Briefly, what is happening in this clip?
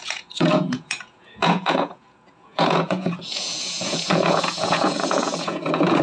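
Plastic toy fruit knocking and clattering against a large clear plastic jar as it is dropped in.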